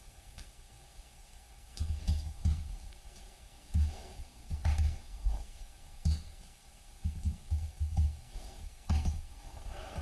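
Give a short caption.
Computer keyboard typing in short runs of quick keystrokes.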